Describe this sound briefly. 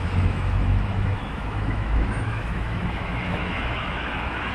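Road traffic on a busy city avenue heard from a rooftop above.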